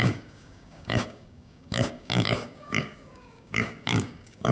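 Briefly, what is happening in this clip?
Domestic pig oinking: about a dozen short, separate grunts at an uneven pace, some in quick pairs.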